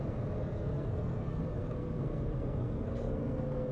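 Twin-turbo Lamborghini Gallardo V10 heard from inside the cabin while driving: a loud, steady drone with a tone that drifts slowly down in pitch.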